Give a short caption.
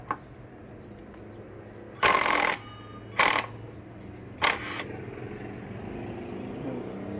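Cordless impact driver running in five short hammering bursts as it loosens the Allen bolts that hold a scooter's front brake disc.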